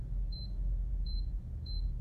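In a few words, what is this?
continuity tester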